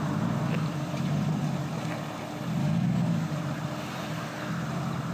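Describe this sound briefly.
A pickup truck's engine pulls through deep floodwater and mud, its note swelling and easing again and again.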